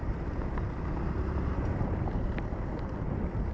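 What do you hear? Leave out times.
Motorcycle engine running as the bike rides over a rough gravel road, with wind buffeting the microphone.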